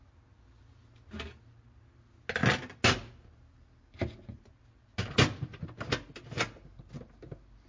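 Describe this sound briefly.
Irregular clicks and clatters of hands handling parts at the bottom of a Neff dishwasher's stainless-steel tub, around the sump filter.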